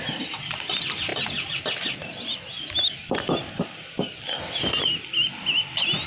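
Small birds chirping and peeping: many short, high calls that rise and fall. Scattered knocks and rustles run under them, the sharpest about three and four and a half seconds in, as a hand handles a baby pigeon on a woven straw mat.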